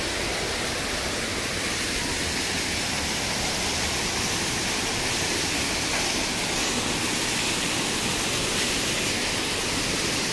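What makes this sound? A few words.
waterfall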